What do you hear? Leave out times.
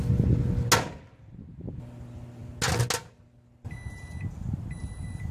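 Microwave oven running with a low hum while fireworks inside it pop.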